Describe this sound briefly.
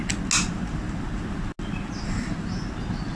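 Pump-spray face mist bottle being spritzed.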